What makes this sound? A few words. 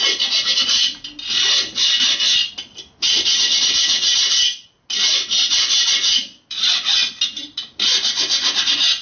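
hand file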